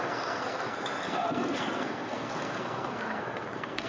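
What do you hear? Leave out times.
Table tennis ball clicking off bats and the table in short runs of rallies, with voices chattering in the hall throughout.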